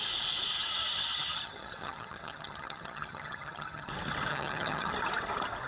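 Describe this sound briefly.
Scuba diver breathing through a regulator underwater, heard from the camera: a short hiss of each inhale through the demand valve.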